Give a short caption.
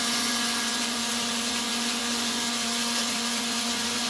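Heat gun blowing into a flour-sifter coffee roaster while a right-angle drill turns the sifter: a steady motor hum with one constant pitch over an even rush of air.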